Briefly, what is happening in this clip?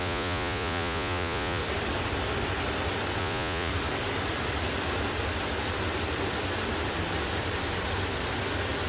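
A loud, steady rushing noise, like running water, that keeps the same level throughout and starts and stops abruptly.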